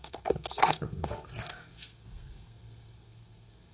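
Handling noise from hands and the phone moving over a guitar's body: a quick run of clicks, taps and rubbing, over in about two seconds.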